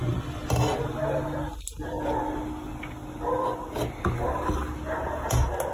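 Metal ladle stirring hot milk in a stainless steel pot, clinking sharply against the pot twice, about a second in and near the end, with a few lighter taps between.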